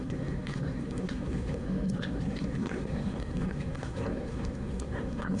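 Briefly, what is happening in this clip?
A cat eating food from a small ceramic dish, biting and chewing with irregular clicks and crunches, a few of them sharper and louder.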